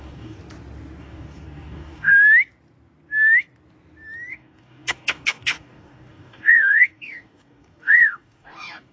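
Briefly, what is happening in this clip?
Indian ringneck parakeets whistling: dozens of short single notes that rise or fall.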